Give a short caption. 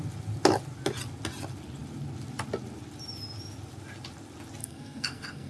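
Chicken and sliced red peppers sizzling in a nonstick frying pan on an induction cooktop.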